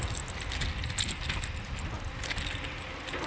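Ride noise from a VSETT 10+ dual-motor electric scooter climbing a hill at full power in sport mode, fifth gear: a dense low rumble of wind on the microphone and tyres on asphalt, with scattered light clicks and rattles.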